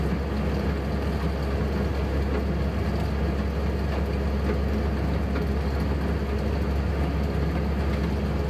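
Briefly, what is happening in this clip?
Miniature railway locomotive and train running steadily along the track, heard from the cab, with a continuous low running noise.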